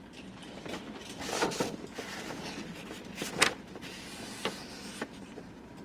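Paper and Bible pages rustling as they are handled on a wooden pulpit, close to the microphone, with a few sharp taps. The loudest tap comes a little past halfway.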